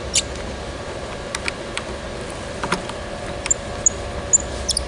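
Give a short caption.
Scattered small clicks and taps of a screwdriver and fingers on the screws and cover plate of a Panasonic Toughbook CF-30 laptop.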